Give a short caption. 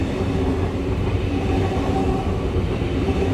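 Freight train rolling past at close range.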